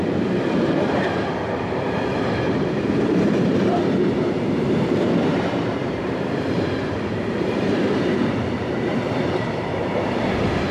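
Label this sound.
freight train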